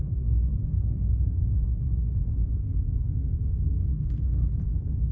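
Steady, loud low rumble of noise without a clear pitch, with a faint tick about three and a half seconds in.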